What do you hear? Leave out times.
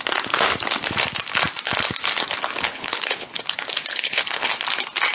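Plastic wrapper of a baseball card rack pack being opened by hand, crinkling and crackling in a dense, irregular run.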